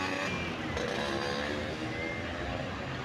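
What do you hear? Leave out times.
Diesel tour-coach engines.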